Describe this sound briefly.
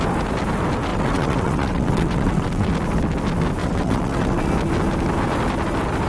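Steady wind noise buffeting the microphone, mixed with the running and road noise of a moving bus.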